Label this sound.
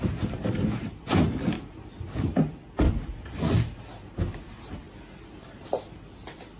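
bedding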